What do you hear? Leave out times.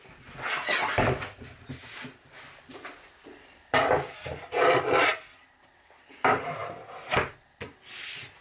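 Wooden jig parts and a wooden board being handled and moved: irregular knocks and clacks of wood on wood, with longer stretches of scraping as pieces slide across each other.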